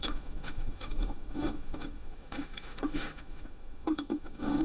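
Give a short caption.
A metal lid lifter clinking and scraping against a coal-covered cast-iron skillet lid, with embers and ash crunching: an irregular run of sharp clicks and knocks.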